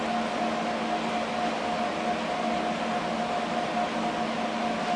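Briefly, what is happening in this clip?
Steady mechanical hum with a constant mid-pitched tone over an even hiss, unchanging throughout, like a fan or ventilation running; no bang or fire sound is heard.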